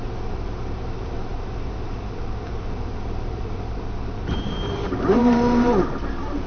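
Prusa i3–style 3D printer running, with its fans humming steadily. About four and a half seconds in, its stepper motors move the bed and print head with a whine that rises in pitch, holds and falls away.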